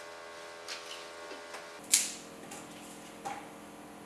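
A few light clicks and taps, the sharpest about two seconds in, from hands peeling ripe bananas, over a faint steady hum.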